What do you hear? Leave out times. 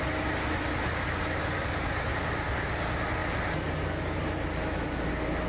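Diesel locomotive engine running, a steady low drone with a thin, steady high whine above it.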